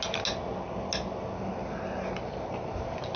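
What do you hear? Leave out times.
A few faint, irregular clicks and taps of eating utensils against a bowl of noodle soup, over quiet room tone.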